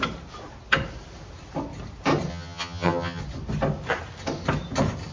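Irregular knocks, clunks and scrapes as a rusted rear knuckle, hub and brake rotor assembly is handled and shifted by hand, the sharpest knock about a second in.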